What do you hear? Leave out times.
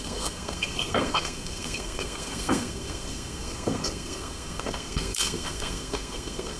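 Close-miked eating: chewing and biting into chicken masala, naan and green chilli, with scattered wet clicks from the mouth.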